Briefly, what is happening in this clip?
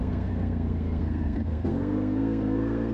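Can-Am Renegade XMR 1000R ATV's V-twin engine being ridden hard on a dirt trail, revving up and down with the throttle.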